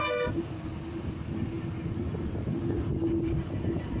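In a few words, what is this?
bus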